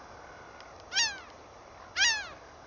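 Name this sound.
gull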